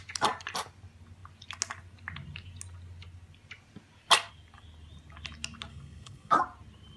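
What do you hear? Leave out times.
Piglet slurping and lapping milk from a metal bowl: irregular wet slurps and mouth clicks, sometimes several in quick succession.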